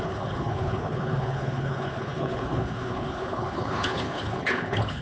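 Steady background hum and hiss, with two sharp clicks near the end from a steel spoon knocking while it spreads green chutney on a slice of bread; the hiss drops away just before the end.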